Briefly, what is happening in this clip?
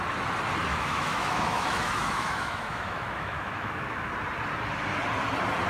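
Wind buffeting the microphone outdoors.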